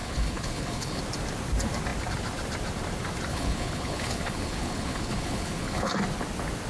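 Hedgehog eating from a bowl at close range: faint, irregular small clicks of chewing, with one louder brief scuffle about five and a half seconds in.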